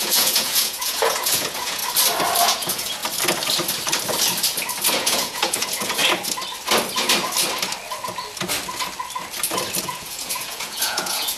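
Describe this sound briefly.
Young quail chicks in a brooder calling with short peeps and chirps over a steady patter of small clicks and taps as they move about.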